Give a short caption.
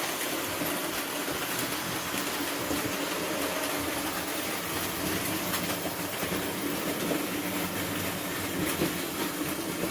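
Model train running on its track.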